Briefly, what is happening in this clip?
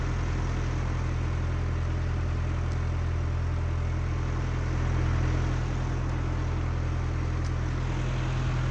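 Case IH 4230 tractor's diesel engine idling steadily.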